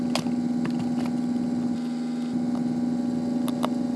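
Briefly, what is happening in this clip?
A crow pecking at and tugging a cardboard box among loose paper.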